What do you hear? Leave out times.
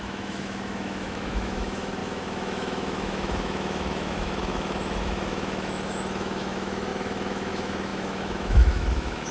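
Generac IQ3500 inverter generator's 212cc OHV engine running steadily under a light load.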